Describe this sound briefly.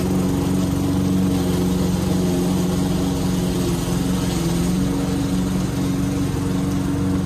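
Petrol grass-cutting machine's engine running steadily as grass is cut.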